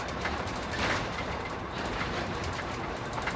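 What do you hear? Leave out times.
Interior of a container truck cab on the move: steady diesel engine and tyre noise with loose rattles and knocks from the cab.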